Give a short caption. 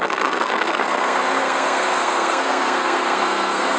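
Norwood HD36 portable bandsaw mill running steadily under load as its band blade saws through an elm log.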